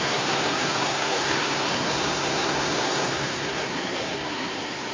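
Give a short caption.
Loud, steady rush of flowing water.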